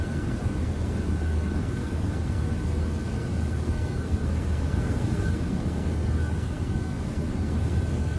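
Steady low hum with a faint constant high-pitched tone over it, unchanging throughout.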